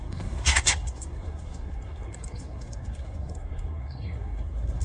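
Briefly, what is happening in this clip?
Garden birds at a feeder.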